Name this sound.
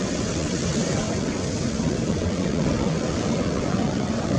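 wind and surf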